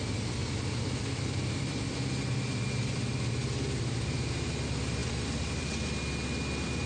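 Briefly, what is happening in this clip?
Mercedes-Benz OM 924 LA four-cylinder inline diesel of an OF-1722M city bus, 218 hp, running with a steady low rumble. A thin high whine rises in pitch several times over it.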